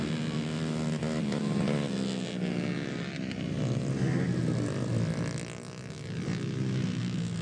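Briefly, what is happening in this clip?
Several grasstrack racing motorcycles' single-cylinder engines revving hard as they race round the grass circuit. The pitch rises and falls over and over as each rider opens and shuts the throttle through the bends and straights.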